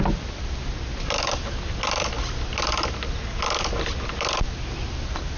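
A single knock, then five short bursts of rapid ratcheting clicks, evenly spaced a little under a second apart.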